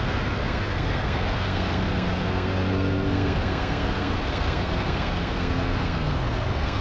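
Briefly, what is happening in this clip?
BMW R1300 GS's boxer twin under hard acceleration, its pitch climbing and dropping in steps at each upshift, with loud wind rush at high speed.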